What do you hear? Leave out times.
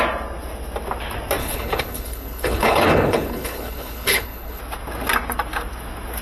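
Plastic-and-metal clunks and rattles as a top-load washing machine's control console is pried loose and tilted back off the cabinet top.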